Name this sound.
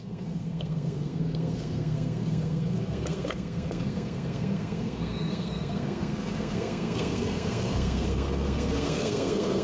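traffic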